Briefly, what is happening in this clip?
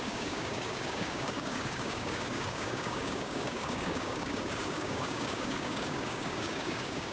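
Mountain stream rushing over rocks, a steady dense wash of water.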